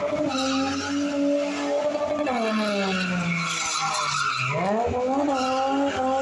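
V8-swapped BMW E30 drifting: the engine is held at high revs while the rear tyres spin and squeal. The revs sag about two and a half seconds in, then climb sharply back up about two seconds later.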